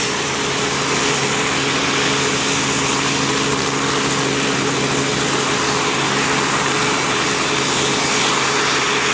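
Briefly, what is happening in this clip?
Twin turboprop engines of an ATR cargo plane running at taxi power: a steady propeller drone made of several held tones under a dense, even rush of turbine and propeller noise.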